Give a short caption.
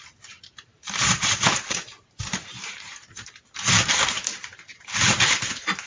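Crisp pechay (bok choy) leaves being cut up on a board.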